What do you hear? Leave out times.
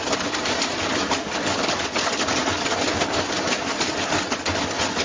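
Washing machine running itself to destruction: rapid, continuous hammering and rattling over the motor's running sound, the machine shaking violently.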